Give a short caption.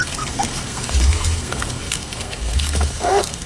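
Four-week-old Corgi–Sheltie mix puppies whimpering.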